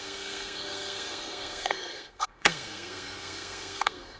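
Corded 120-volt electric pressure washer's motor and pump running with the hiss of the spray. It winds down about two seconds in, a sharp click follows, then it spins up again, runs for about a second and winds down.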